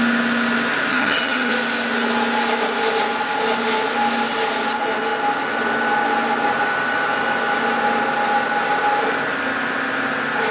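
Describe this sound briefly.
Laguna bandsaw running with a 3/4-inch, 1.8 teeth-per-inch blade, ripping lengthwise through a cedar log in one long, steady cut with a constant motor hum. The blade cuts freely without binding.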